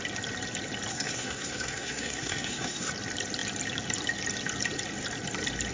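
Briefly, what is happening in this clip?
Aquarium filter outflow and air bubbles, a steady trickling and bubbling of water with many tiny pops.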